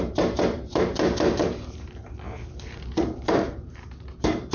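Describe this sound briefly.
Hammer blows on the metal A-arm and its mounting hardware, each strike with a short ring, as the arm is driven into its frame mounts.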